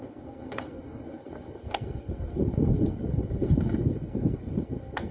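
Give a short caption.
Parts of a dismantled rotary hammer being handled with gloved hands: a few sharp metal clicks and knocks as the metal tube and housing meet.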